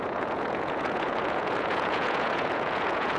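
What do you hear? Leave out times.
Airflow rushing over the microphone of a camera mounted on an aircraft in flight.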